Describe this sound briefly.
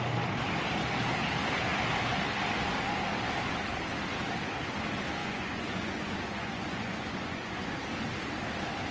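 OO gauge model trains running on the track: a steady rolling hiss of wheels and motor.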